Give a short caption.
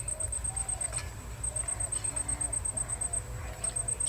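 Rural outdoor ambience: an insect's high, pulsing buzz repeating in short groups, birds calling.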